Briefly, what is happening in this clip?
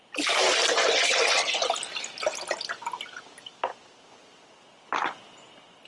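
Old engine coolant, with a little transmission fluid in it, poured from a drain pan into a plastic bucket and splashing.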